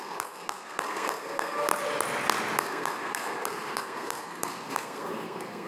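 One person clapping his hands close to a lectern microphone, a steady run of about eighteen crisp claps at about three and a half a second that stops about four and a half seconds in.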